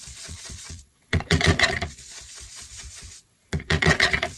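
Ink blending brush dabbed rapidly against card stock in two quick bursts of soft tapping and scratching, with fainter brushing between.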